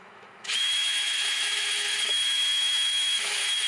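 DeWalt cordless drill with a quarter-inch bit boring through PVC pipe. It starts about a second in, runs as a steady whine at even speed for about three seconds, then stops abruptly.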